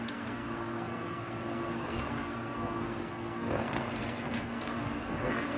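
Steady machine hum holding a few fixed tones, with a few faint clicks.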